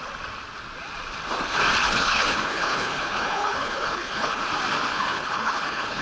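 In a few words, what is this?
water slide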